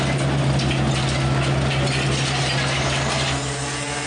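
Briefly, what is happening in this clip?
Hydraulic demolition shear on an excavator crushing reinforced concrete: crunching concrete and clinking rebar and falling rubble, over the excavator's steady engine hum.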